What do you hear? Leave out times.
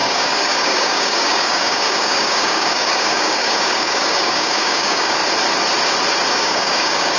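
Steady road noise from a moving car: an even hiss of tyres and wind that holds level throughout, with hardly any low rumble.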